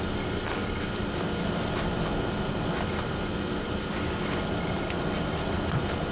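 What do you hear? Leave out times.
Fabric being tucked with a needle-like tool into the scored grooves of a ball ornament: faint scratching and rubbing with a few light clicks.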